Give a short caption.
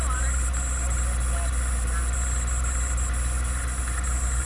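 A boat's engine idling steadily with a low drone.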